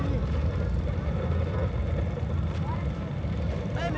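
Steady low rumble of wind buffeting the microphone, with faint voices.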